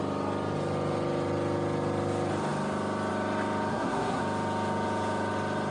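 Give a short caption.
Hydraulic power pack of a triple-action mild-steel scrap baling press running with a steady hum and whine.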